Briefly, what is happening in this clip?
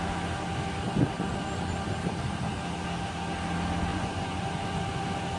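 Concrete pump truck running steadily while pumping concrete through its boom, a constant engine drone with a steady hum.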